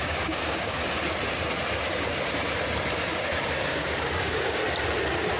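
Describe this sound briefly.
Small waterfall pouring into a rock pool, heard from close by.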